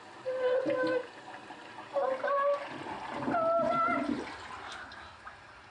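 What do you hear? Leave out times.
Toilet flushing with a boy's head down in the bowl, the water rushing steadily.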